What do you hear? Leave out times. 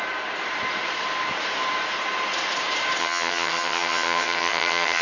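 Diesel locomotive hauling a freight train past.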